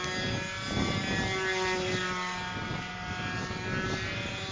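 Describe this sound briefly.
Engine and propeller of a Pete N Poke radio-controlled model biplane in flight.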